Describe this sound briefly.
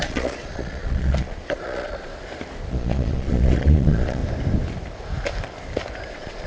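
Footsteps of a person walking over rough, debris-strewn ground.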